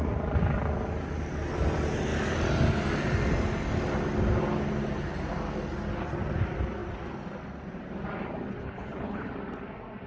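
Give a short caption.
Eurocopter EC145 twin-turbine helicopter circling overhead: a steady beat of the main rotor under a turbine whine.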